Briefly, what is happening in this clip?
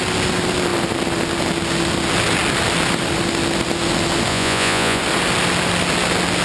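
Onboard sound of an FPV radio-controlled foam airplane in flight.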